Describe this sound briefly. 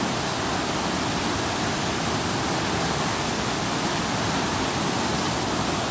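River in flood, its muddy water rushing past in churning rapids: a steady, loud rush of water that does not change.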